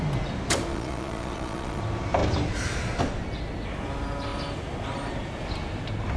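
BT RRE-140 electric reach truck working its hydraulics: an electric pump whine that comes and goes over a steady low hum, with three sharp clanks from the mast and carriage, about a second in and again around two and a half and three seconds in.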